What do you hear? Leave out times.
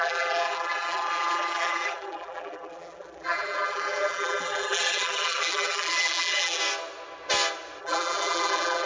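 Nathan Airchime K5L five-chime locomotive air horn (ex-BC Rail, square tag), mounted on a pickup truck, blown as a loud chord in long blasts.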